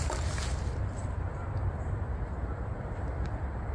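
Outdoor ambience: a low, steady rumble with a few faint ticks.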